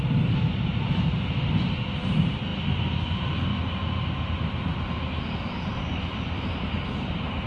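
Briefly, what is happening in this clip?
Amsterdam metro train accelerating away from an underground station, heard from inside the carriage.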